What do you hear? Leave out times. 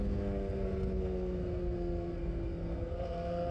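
BMW S1000R's inline-four engine through an Akrapovic full exhaust, running under load while riding. Its pitch climbs in repeated pulls, stepping at each gear change.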